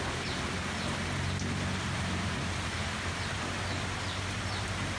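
Steady hiss of rain outdoors, with faint short bird chirps every second or so over a low steady hum.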